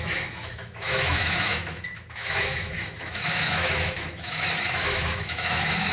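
Manual chain hoists being worked hand over hand to lift a heavy boat engine: the steel chains rattle and the hoists click through their ratchets in a series of pulls, about one a second.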